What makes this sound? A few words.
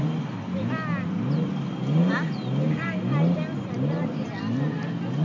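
car engine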